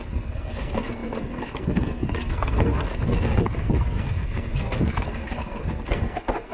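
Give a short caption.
Mountain bike, a Giant Stance 29, riding fast down a rocky dirt singletrack: wind buffets the camera microphone in a deep rumble, while the tyres crunch over dirt and rock and the chain and frame rattle and clack over bumps.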